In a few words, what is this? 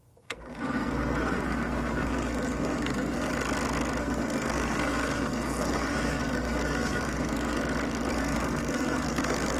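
drill press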